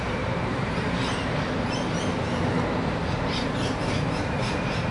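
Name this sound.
lorikeet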